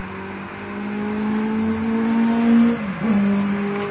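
A click, then a steady motor hum with a clear pitch that rises slowly, sags briefly about three seconds in and picks up again.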